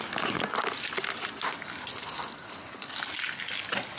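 A bunch of keys jangling and clinking in a hand as it moves, in irregular clicks and short jingles.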